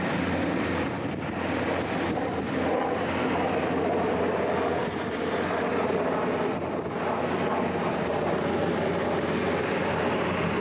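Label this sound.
helicopter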